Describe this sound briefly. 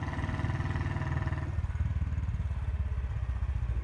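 Royal Enfield Bullet Standard 350's single-cylinder engine running steadily under way, its low exhaust note the loudest thing throughout.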